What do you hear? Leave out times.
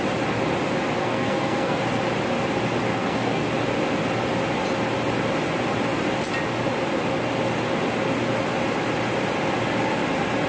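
Loud, steady drone of running air-handling machinery, with a constant humming tone over broad fan noise.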